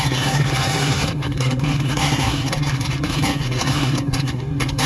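Ford Mustang cruising at highway speed, heard from inside the cabin: a steady engine drone over tyre and road noise.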